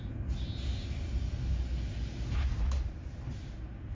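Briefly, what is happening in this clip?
A city bus in motion, heard from inside: steady engine and road rumble.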